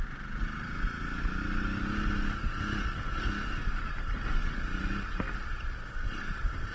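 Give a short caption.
Single-cylinder dual-sport motorcycle engine ridden hard on a dirt track, its pitch climbing again and again as the rider opens the throttle and shifts, over steady wind hiss.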